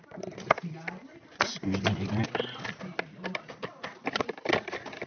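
A man speaking, his words hard to make out, with a few sharp clicks among them.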